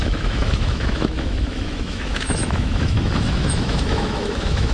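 Mountain bike being ridden through mud on a trail: a steady low rumble of tyres and wind on the microphone, with scattered clicks and rattles from the bike.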